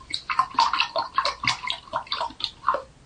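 A small plastic spoon stirring salt into a glass of water, clicking and scraping against the glass in quick, irregular strokes that stop about two and a half seconds in.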